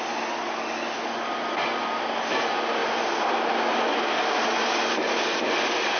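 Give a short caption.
Meitetsu 9100-series electric commuter train pulling out of a station platform and picking up speed, growing louder.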